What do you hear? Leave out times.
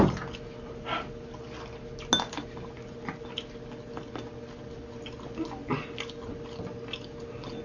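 Close-miked eating sounds: scattered wet mouth clicks and chewing.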